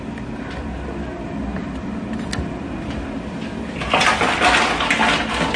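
Paper tea sachets rustling, with small taps, as they are handled and slotted into a clear acrylic tea organizer, starting about four seconds in over a steady low hum.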